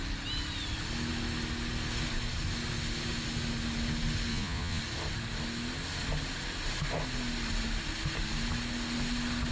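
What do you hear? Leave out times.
Jet ski engine running at speed, its pitch stepping up and down as the throttle changes, over a rumble of wind and water from the hull crossing choppy water.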